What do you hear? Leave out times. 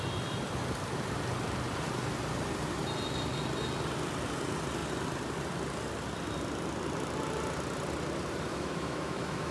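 Steady city road traffic, mostly motor scooters with some cars, heard while riding along among them: a continuous rumble of engines and tyres.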